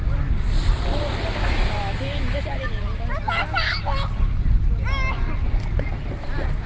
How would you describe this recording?
Tourist, Sitting on the beach, Sound of the waves, Hot weather